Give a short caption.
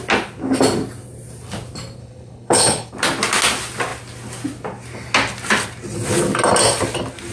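Irregular tabletop clatter of things being handled and set down, including a cup with a spoon in it, with knocks and rustling.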